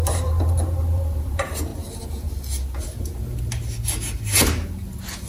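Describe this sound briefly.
Wooden board sliding and scraping against a steel bracket clamped in a bench vise, with several light knocks of wood on metal, over a low steady hum.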